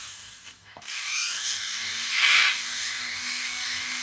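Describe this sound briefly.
Dremel rotary tool running at a steady pitch, grinding a cockatoo's toenail, with short louder bursts as the bit bites the nail.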